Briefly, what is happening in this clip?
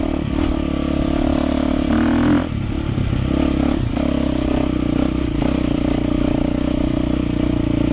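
Beta 390 Race Edition dirt bike's single-cylinder four-stroke engine running as the bike is ridden, its revs rising and falling with the throttle.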